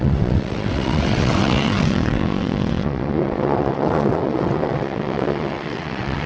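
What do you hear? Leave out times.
Outdoor street noise: steady traffic with wind buffeting the microphone, and some voices in the mix.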